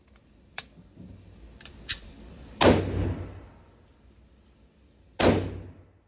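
Two gunshots about two and a half seconds apart, each followed by a short echoing tail off the range's hard walls, with a few lighter sharp cracks and clicks before the first.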